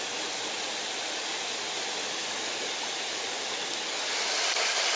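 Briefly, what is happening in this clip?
Steady rush of a stream running over rocks.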